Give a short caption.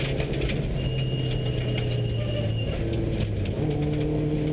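Subaru rally car's flat-four engine running hard under load, heard from inside the cabin on a gravel road, with loose gravel ticking against the underbody.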